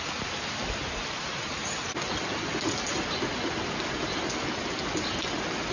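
Steady rain falling, with water running and dripping off a roof edge; a few sharper drip ticks stand out through the middle and near the end.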